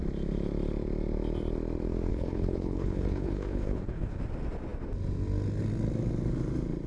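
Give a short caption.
KTM Duke 390's single-cylinder engine under hard acceleration through the gears. Its pitch climbs steadily in each gear and drops back at each upshift.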